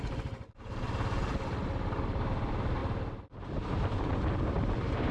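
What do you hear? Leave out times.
Motor vehicle on the move: engine running with steady road and wind noise.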